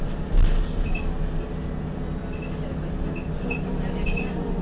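Heuliez GX 127 city bus running, a steady engine drone with scattered light high squeaks and rattles. A thump comes about half a second in.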